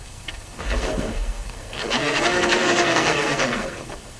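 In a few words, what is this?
winch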